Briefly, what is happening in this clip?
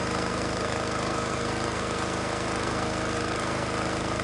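Honda-engined Craftsman pressure washer running steadily under load, its small engine running at an even pitch while water sprays from the wand.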